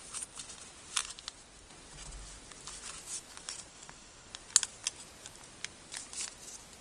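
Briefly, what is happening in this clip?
Coloured origami paper being folded and pressed flat by hand: scattered short crisp crackles and rustles.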